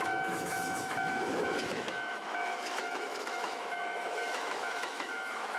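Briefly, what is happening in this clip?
Japanese level-crossing warning bell ringing with a fast, even, repeating ding, while a Kintetsu 12400-series limited express electric train approaches.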